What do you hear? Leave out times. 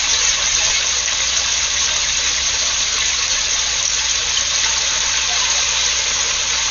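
Chicken pieces deep-frying in hot oil in a large stainless steel pot, a steady sizzle.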